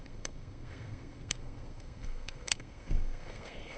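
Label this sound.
gear handling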